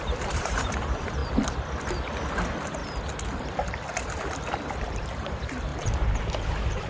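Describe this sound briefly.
Calm sea water gently lapping and gurgling among rocks at the water's edge.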